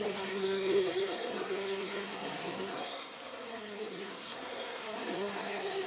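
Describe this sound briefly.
Hoover bagless cyclonic upright vacuum cleaner running on carpet: a steady motor whine with a high thin tone, its level rising and falling slightly as it is pushed back and forth. A freshly repaired machine working normally.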